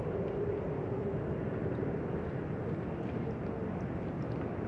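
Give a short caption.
Steady wind and water noise around a kayak, with a faint low hum coming and going.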